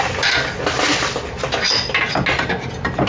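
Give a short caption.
Irregular metallic clinks, taps and rattles as a transmission dipstick tube is fed by hand up into place under a Chevy Tahoe, knocking against surrounding parts.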